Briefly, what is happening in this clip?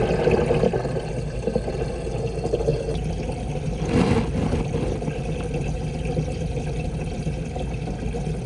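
Steady, muffled water rumble of an aquarium as heard by an action camera submerged in the tank, inside its waterproof housing. A single dull knock late on is the loudest sound.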